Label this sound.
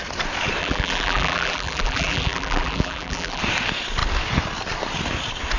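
skis on snow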